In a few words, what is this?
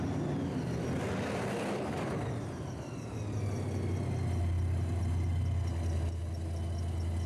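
car engine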